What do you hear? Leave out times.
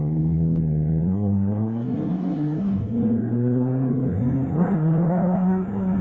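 Triumph Trident 660's inline three-cylinder engine through a Blackwidow 200mm aftermarket exhaust. It idles.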